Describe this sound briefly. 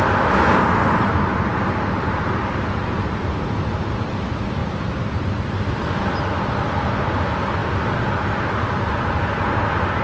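Car driving at speed: steady tyre and road noise with a faint steady hum.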